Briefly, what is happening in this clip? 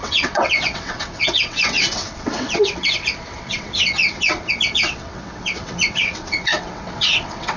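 Four-week-old Cuckoo Marans chicks peeping, a rapid run of short high chirps, with the mother hen clucking.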